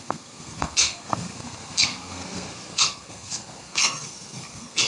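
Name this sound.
tablet taps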